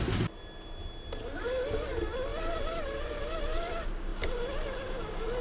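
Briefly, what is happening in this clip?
Radio-controlled truck's motor and drivetrain running, its pitch rising and falling with the throttle, with tyre and body noise as it drives over mud and grass.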